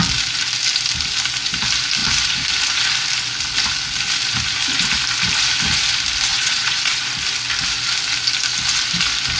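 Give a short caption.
Chopped green onion, garlic, ginger and chili flakes sizzling steadily in hot oil in a nonstick frying pan, stirred with a silicone spatula, with a few knocks of the spatula against the pan.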